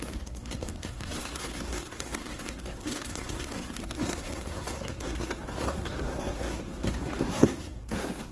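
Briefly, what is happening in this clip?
Plastic packaging crinkling and rustling as it is handled and folded, with scattered taps and knocks.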